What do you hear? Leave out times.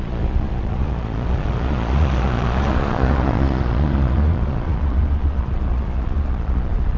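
Steady low rumble of vehicle and traffic noise.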